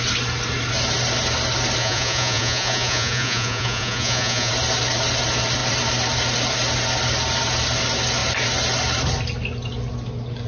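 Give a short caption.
Kitchen tap running steadily as warm water fills a measuring cup.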